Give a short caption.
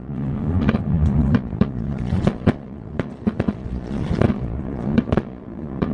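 Aerial fireworks display.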